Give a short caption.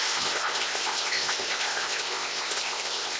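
Minced mutton sizzling in hot oil and tomato in a pan, a steady hiss with scattered small pops and spatters.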